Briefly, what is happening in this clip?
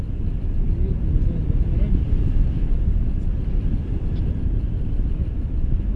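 Airflow buffeting the camera microphone during a tandem paraglider flight, a steady low rumbling rush of wind.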